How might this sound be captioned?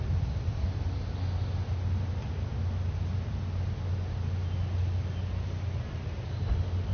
Lazy Summer 48hz drowsy plane woods Blue Jays MKH8020 lkmbor JULY 18 2022
A drowsy, warm lazy hot day in mid-summer in the forest of the Midwestern USA. As is the case around mid-July, the birds are not singing as much. Perhaps they are just exhausted from raising a family and wilting from the heat. The insect chorus ebbs and flows, like the ocean waves creeping up on the beach, and retreating back. Except, unlike the ocean which never stops moving, the insects will eventually stop singing and hibernate for the winter.
I have always loved the sound of propeller-driven planes and their slow, molasses-like sound. That sound has always induced a melancholy touch to the recordings. To me, this drowsing plane symbolizes change -- even though the birds and plants are still in full growth, the end is near...in about four more weeks schools will resume, the emphasis for many will turn inward. Leaving the woods to deal with the transition. The droning plane, like ocean waves, symbolize change...in several months there woods will be drastically changed.
Droning, field-recording, Forest, Nostalgic, Summer